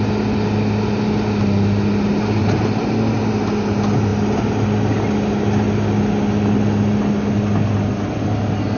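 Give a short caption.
Kobelco SK200 hydraulic excavator's diesel engine running with a steady drone as it digs mud from the riverbed.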